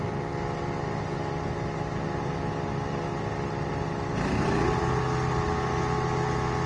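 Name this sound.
wood chipper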